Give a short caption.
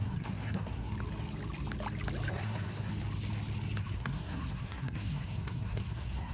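Shallow lake water lapping and trickling among shoreline rocks, a steady gentle wash, over a faint steady low hum.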